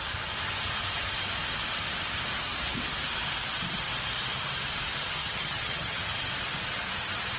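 Steady, even hiss of air noise, strongest in the high range, with a faint low hum underneath.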